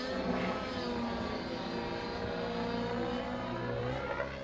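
Radio-controlled model helicopter flying aerobatics overhead. Its engine and rotor make a continuous whine that rises and falls in pitch as it manoeuvres.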